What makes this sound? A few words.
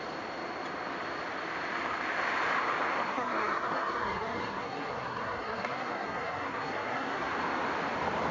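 freight train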